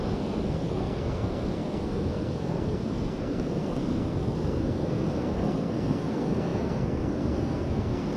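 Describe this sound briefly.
Steady rushing of whitewater rapids on the Potomac River, with wind buffeting the microphone.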